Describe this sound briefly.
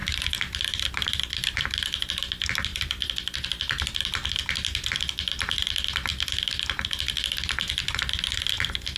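Fast typing on a Heejin 60% custom mechanical keyboard with lubed Novelkeys Nolives linear switches in an aluminum plate and GMK doubleshot ABS keycaps: a dense, steady clatter of keystrokes.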